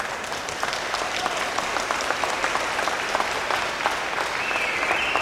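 Audience applauding: many hands clapping at once, with a couple of short high whistles or calls among the clapping.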